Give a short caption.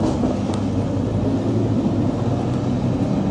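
Mercedes-Benz Sprinter minibus on the move, heard from inside.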